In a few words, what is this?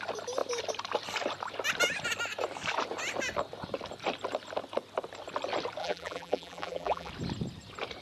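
water splashing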